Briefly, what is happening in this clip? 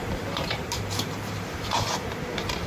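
Irregular light clicks and taps of a ceiling fan's cup and downrod being handled and worked loose by hand, over a steady low hum.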